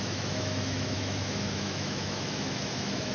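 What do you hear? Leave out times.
Loud, steady din of heavy industrial machinery running in a factory hall: a constant low hum under a dense wash of mechanical noise, with no breaks.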